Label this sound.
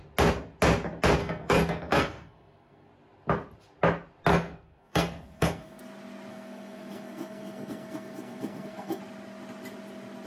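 mallet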